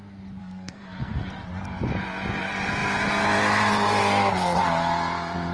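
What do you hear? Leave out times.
Rally car passing at speed, its engine held at high revs.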